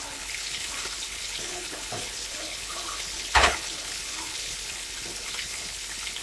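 Crumb-coated chicken wingettes deep-frying in a pan of hot oil, a steady sizzle, with one sharp, loud pop about halfway through.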